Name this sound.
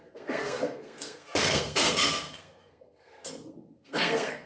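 barbell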